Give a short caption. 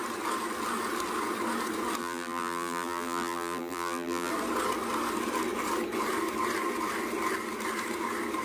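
Hand-cranked burr coffee grinder grinding whole coffee beans, a steady crunching grind from the turning crank.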